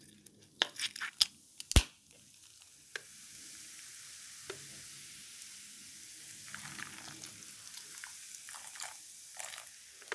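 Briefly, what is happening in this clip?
Beer poured from a can over a steak in a ceramic baking dish.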